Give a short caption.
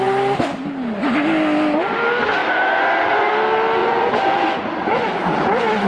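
Porsche 911 GT3 naturally aspirated flat-six rally engines at full throttle, the pitch climbing through each gear and dropping sharply on gear changes and braking, over and over as the cars pass at racing speed.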